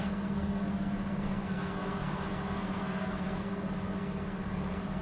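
A steady low-pitched hum with faint room noise.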